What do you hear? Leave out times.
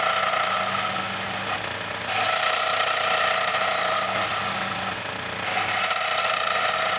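Motor-driven scroll saw running, its thin blade chattering up and down through a wooden blank.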